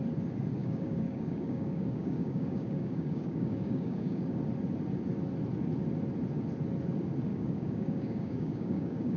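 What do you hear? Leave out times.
Jet airliner cabin noise in flight: a steady low rumble of the engines and rushing air, with a faint steady hum above it.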